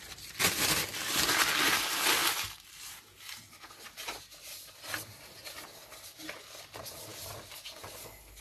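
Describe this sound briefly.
Hands handling parts on a workbench.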